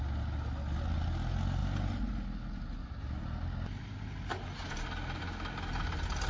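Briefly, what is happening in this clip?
Diesel engines of a JCB 3DX backhoe loader and Massey Ferguson tractors running.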